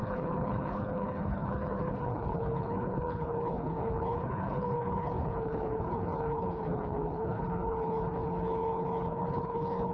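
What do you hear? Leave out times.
Speedboat engine running at steady high revs, its pitch holding nearly level with small wavers, over a steady rushing noise.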